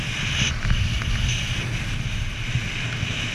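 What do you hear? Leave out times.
Skis sliding on packed snow make a steady hiss, with wind rumbling on the camera's microphone.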